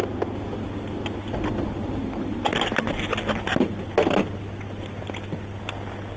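Police car two-way radio: a steady hum with a cluster of short crackles and clicks about two and a half to four seconds in.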